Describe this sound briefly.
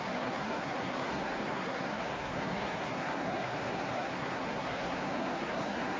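Steady rush of flowing water, broken off abruptly a few times by cuts.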